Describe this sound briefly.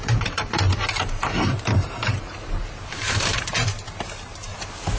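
Plastic dashboard trim panel being worked loose and pulled off by hand: irregular clicks, knocks and rattles of trim clips and panels.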